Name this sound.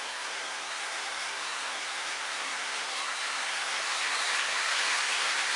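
wind in leaves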